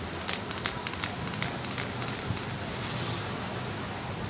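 A hand pressing and patting a crumbly chana dal barfi mixture flat in a steel plate: soft crackling and scattered light clicks against the plate, with a thump right at the start, over a steady low hum.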